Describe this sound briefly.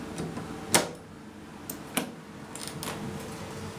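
Mowrey hydraulic elevator car at a landing.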